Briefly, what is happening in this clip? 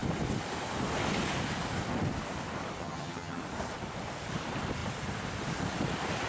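Ocean surf washing onto a beach, a steady noise that swells and eases, with wind buffeting the microphone.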